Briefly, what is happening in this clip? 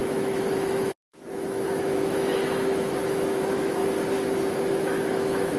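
Steady hum of a rolled-ice-cream cold-plate machine's refrigeration unit running, with a steady mid-pitched tone.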